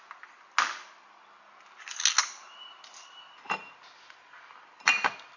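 Metal binder clips clicking as oil paint tubes are taken off a pegboard, then the tubes knocking against a ceramic jug: a few separate sharp clicks and knocks, with a short rustle about two seconds in.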